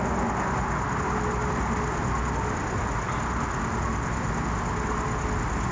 Soundscapes > Nature
The sounds of crickets, distant road, wind and dogs. Gear: - Tascam DR100 Mk3 - Rode NT4